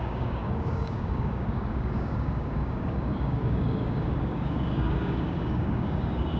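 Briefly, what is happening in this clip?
Steady outdoor background rumble like distant street traffic, with faint high chirps now and then.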